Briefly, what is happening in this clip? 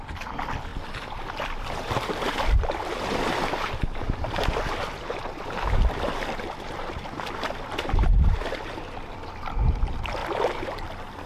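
Shallow water sloshing and splashing in an uneven rhythm, with irregular low thuds, as hunters in waders wade through flooded sheetwater.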